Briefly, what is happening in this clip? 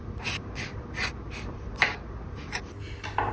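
Small kitchen knife slicing cherry tomatoes on a plastic chopping board.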